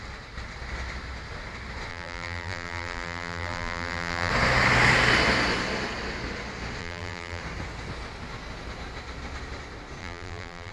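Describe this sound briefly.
Street traffic.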